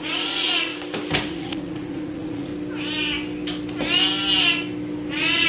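Kitten meowing four times in high, drawn-out calls, with a sharp knock about a second in. A steady low hum runs underneath.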